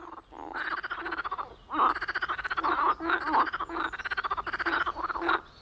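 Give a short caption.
Marsh frogs (Pelophylax ridibundus) calling.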